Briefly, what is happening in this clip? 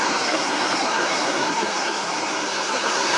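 An old truck's engine running as its tyres churn and splash through floodwater, heard from inside the open cab.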